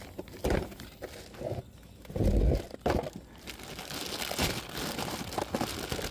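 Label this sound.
plastic wrap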